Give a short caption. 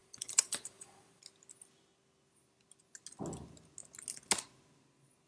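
Computer keyboard keystrokes clicking in short irregular bursts as a terminal command is typed, deleted and retyped.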